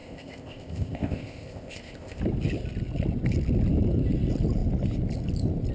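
Wind noise on the microphone mixed with water sounds around a kayak on choppy water, a dense low rushing that gets louder about two and a half seconds in, with a few scattered clicks.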